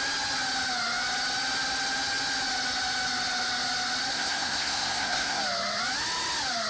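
FPV racing drone's electric motors and propellers whining steadily, heard from the camera on board. Near the end the pitch dips and swoops back up twice as the throttle is eased off and opened again.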